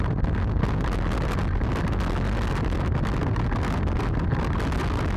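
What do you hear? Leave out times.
Unpowered soapbox cart speeding downhill: steady wind rushing over the onboard microphone and the rolling noise of its wheels on asphalt, with frequent small knocks and rattles as it runs over bumps.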